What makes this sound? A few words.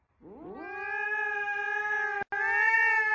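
cat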